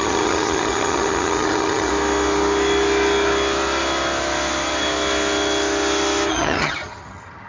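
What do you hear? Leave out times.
Pressure washer running steadily with a constant hum while water sprays from the wand onto the deck boards.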